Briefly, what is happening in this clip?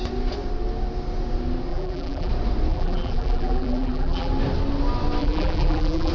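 Rokko Liner automated guideway train heard from inside the car as it pulls away and speeds up. The electric motor whine rises in pitch over a low running rumble, growing louder as it gathers speed.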